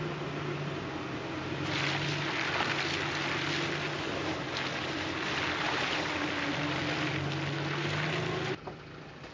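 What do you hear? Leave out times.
4x4 engine running at low speed on a rough, wet dirt track.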